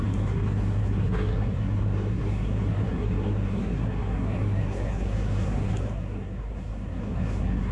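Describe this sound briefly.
Mercedes-Benz Unimog diesel engine running steadily as heard inside the cab while driving, a constant low drone with a few light knocks and rattles.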